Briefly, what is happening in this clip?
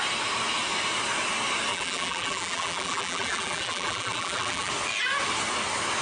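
Blue monk parakeet (quaker parrot) giving several short, sharp squawks, each sweeping up in pitch, over a steady background hiss.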